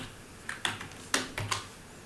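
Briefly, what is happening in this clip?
Computer keyboard typing: a string of irregular key clicks, fairly quiet, as a word is typed into a code editor.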